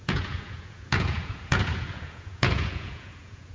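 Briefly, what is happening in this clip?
Basketball dribbled on a hardwood gym floor: runs of sharp bounces with short pauses between, each bounce ringing in the large hall.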